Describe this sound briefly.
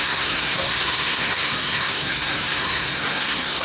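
Coconut milk curds sizzling steadily in their own rendered oil in a nonstick wok as they cook down into latik, stirred continuously with a spatula that scrapes across the pan. The curds are frying toward golden brown.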